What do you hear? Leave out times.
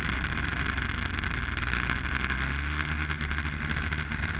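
Arctic Cat snowmobile engine running steadily at trail cruising speed.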